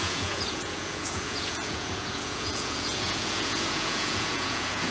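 Steady low drone of distant engines, typical of heavy construction machinery running, with a single sharp knock about five seconds in.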